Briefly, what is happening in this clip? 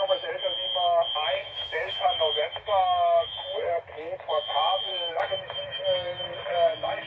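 A distant amateur station's voice received on the uSDX QRP transceiver and heard through its small speaker: thin, band-limited speech over hiss.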